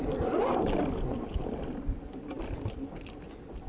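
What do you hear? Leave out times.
Zero FX electric enduro motorcycle ridden over a rough dirt track: steady rattling and clicking from the bike.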